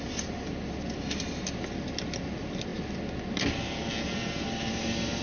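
Allis Chalmers 7010 tractor's diesel engine running steadily under load as it pulls a disc harrow, heard from across the field as a low drone. There are scattered light clicks and one louder knock about three and a half seconds in.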